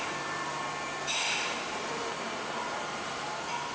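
Steady whirring hiss and low hum of a stopped electric train's onboard equipment at the platform, with short louder hisses at the start, about one and a half seconds in, and near the end.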